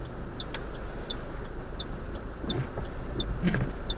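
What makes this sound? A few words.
turn signal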